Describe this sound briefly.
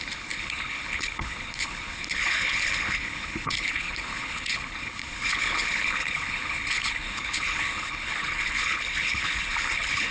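Kayak being paddled down a rippling river, with the water running past the hull and the paddle blades splashing.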